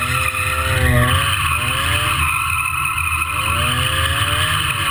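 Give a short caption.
Mazda Miata drifting: the tyres squeal continuously as the car slides.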